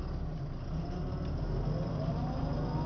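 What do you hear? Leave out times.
MAN NL 283 Lion's City city bus heard from inside the passenger cabin: a steady low engine rumble with an engine and ZF gearbox whine that falls as the bus slows, holds steady.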